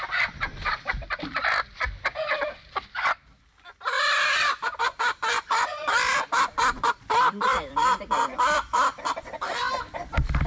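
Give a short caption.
Domestic hens cackling and squawking in alarm in repeated loud bouts while they are caught and handed out by hand, the flock upset by a cobra hiding in the coop.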